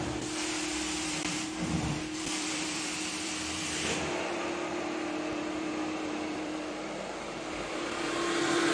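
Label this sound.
carpet cleaner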